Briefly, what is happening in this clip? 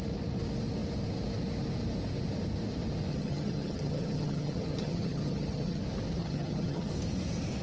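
Jet airliner cabin noise heard from a window seat: a steady rush of engine and airflow.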